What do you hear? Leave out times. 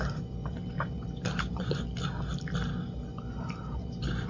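Close-miked chewing of fufu and meat with soup: irregular small mouth clicks and chewing noises.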